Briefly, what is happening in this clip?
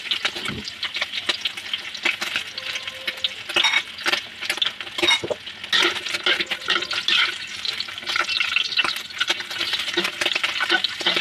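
Pork ribs sizzling as they fry in hot oil in a wok, with a steady hiss and constant crackling pops. Tongs and a spatula scrape and click against the wok as the pieces are turned.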